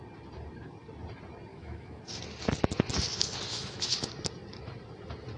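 Passenger train running with a steady low rumble. About two seconds in, a burst of sharp crackling clicks lasts roughly two seconds and is the loudest sound.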